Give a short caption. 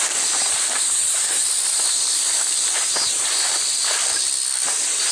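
A chorus of cicadas buzzing steadily at a high pitch, with scattered footsteps underneath.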